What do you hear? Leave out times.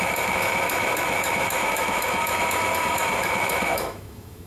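Sailrite LSZ-1 Ultrafeed walking-foot sewing machine stitching a strip of cording into piping.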